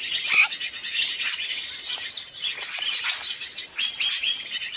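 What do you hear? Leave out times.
Noisy, agitated chorus of bird calls from a bird-lure recording built around drongo (srigunting) calls: rapid chirps, clicks and short rising whistles.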